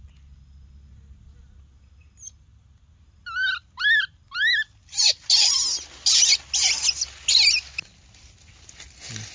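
Baby macaque crying: about three and a half seconds in, three short squeals that rise and fall in pitch, then a run of about six loud, harsh screams.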